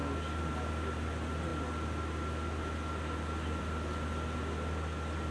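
Steady mechanical hum and whir with a constant high-pitched whine, unchanging throughout.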